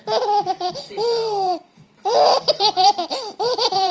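Baby laughing in two bouts of short, rhythmic laughs, each ending in a longer note that falls in pitch, with a brief pause about two seconds in.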